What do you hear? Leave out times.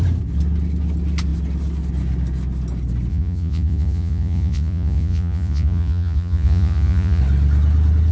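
Chevy pickup truck's engine heard from inside the cab, running as the truck drives slowly over grass and dirt tracks.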